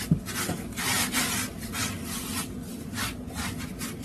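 Coarse curing salt being pushed and packed by a gloved hand around a raw ham in a plastic bin: faint, repeated scraping strokes, with one soft thump about a third of a second in.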